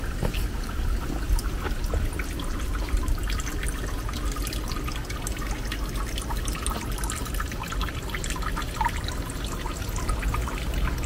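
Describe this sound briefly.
Water trickling and dripping into a small pond, a steady trickle with many small drips.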